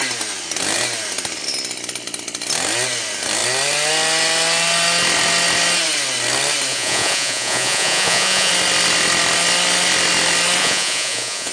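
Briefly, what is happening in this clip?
A Maruyama KC230RS 23 cc two-stroke brush-cutter engine is pull-started and catches at once.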